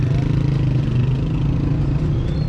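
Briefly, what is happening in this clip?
City street traffic: a steady low engine drone from vehicles on a busy avenue.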